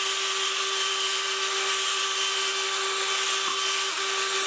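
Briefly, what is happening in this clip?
Electric drill running steadily with a continuous whine, spinning an expanding mandrel lap coated in 120-grit silicon carbide compound as it is worked up and down in a Willys L134 tappet bore. The bore is being lapped to size so that slightly oversize tappets will fit.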